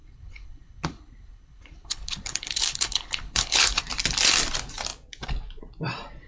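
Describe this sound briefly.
A trading-card pack wrapper being torn open and crinkled.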